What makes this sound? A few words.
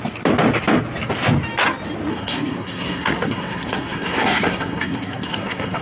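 hammer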